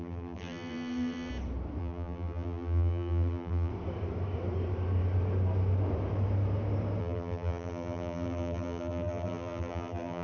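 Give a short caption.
Hong Kong MTR Island Line M-Train running, heard from inside the passenger car: a steady low rumble of wheels and running gear.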